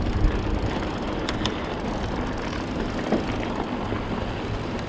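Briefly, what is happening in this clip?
Mountain bike rolling over a dirt fire road.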